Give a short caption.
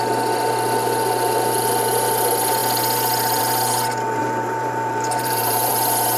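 Mini benchtop drill press running with a steady motor hum while its bit cuts into the small catch of an Atlas Gunworks tooless guide rod. The cutting comes in three spells of high-pitched grinding as the bit is fed down.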